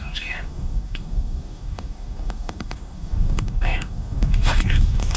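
Low rumble of wind against a pop-up ice-fishing shelter, with two brief whispered words and scattered light clicks.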